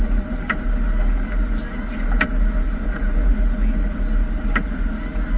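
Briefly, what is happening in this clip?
Snow-plow truck heard from inside its cab while driving through deep snow: a steady low engine drone and rumble with a few held tones above it. Short sharp clicks come a handful of times at uneven intervals.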